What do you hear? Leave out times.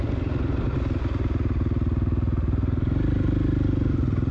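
Dirt bike engine running under way on a trail, its note rising and falling with the throttle.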